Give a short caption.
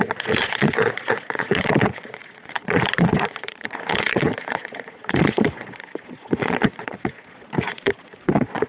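Rocks and gravel clattering against the steel nozzle of a Model 625 HD P hand dredge as suction pulls them in, heard underwater.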